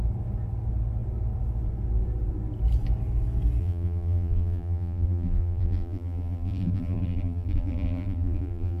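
Steady low rumble of a car's engine and tyres, heard from inside the cabin while it drives slowly along a campground road.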